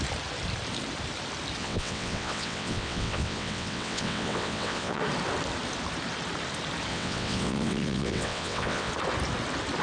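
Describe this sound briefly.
Tidewater glacier ice popping.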